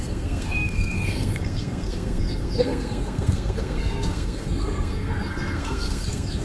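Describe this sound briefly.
Outdoor ambience: birds chirping in many short, quick calls over a steady low rumble.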